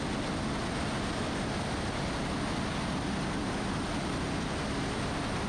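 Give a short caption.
Airbus AS350 B3e Esquilo single-turbine helicopter running steadily, a dense rotor and engine noise with a fine rapid flutter in the low end and a thin steady high turbine whine over it.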